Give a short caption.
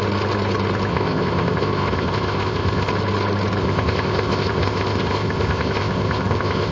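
Drill press running steadily with its electric motor hum while a 4 mm twist drill bores into St3 mild steel.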